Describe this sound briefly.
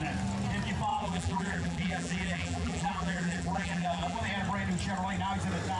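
Drag-racing pro stock V8 engines idling at the starting line, a loud steady low drone with a slight lope. A public-address announcer's voice runs over it.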